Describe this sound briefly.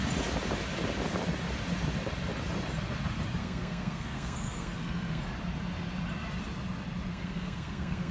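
Florida East Coast Railway freight train rolling past: a steady rumble of steel wheels on rail from loaded rock hopper cars.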